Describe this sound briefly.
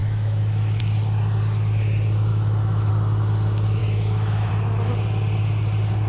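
A motor hums steadily with a clear low pitch.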